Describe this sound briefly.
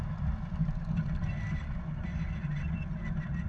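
Garden-railway train rolling along its track, heard from a camera riding on one of its cars: a steady low rumble from the wheels and the locomotive's drive, with a few faint clicks.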